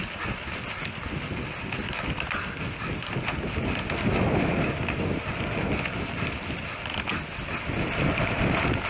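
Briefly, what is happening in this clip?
Mountain bike rolling fast down a packed-dirt trail: steady tyre and wind noise on the microphone.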